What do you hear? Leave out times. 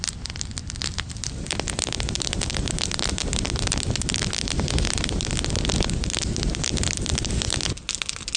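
Campfire crackling and popping with many sharp little cracks.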